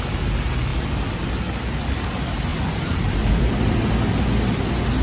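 Steady hiss of heavy rain with wind buffeting the phone's microphone; the low rumble of the wind grows louder about three and a half seconds in.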